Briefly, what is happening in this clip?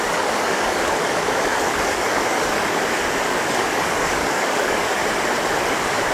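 Steady rush of a small stream's cascades tumbling over rocks.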